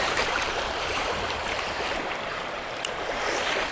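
Shallow water splashing and swirling at the shoreline as a released channel catfish swims off, then steady lapping water. A single sharp click about three seconds in.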